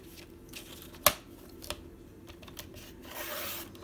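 A sharp click about a second in, then a short rasping hiss near the end as a Fiskars sliding paper trimmer's blade is drawn through a sheet of double-sided cardstock, cutting it.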